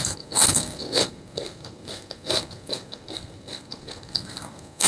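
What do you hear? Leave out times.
Golgappa (pani puri) crunching as the crisp hollow fried shells are bitten.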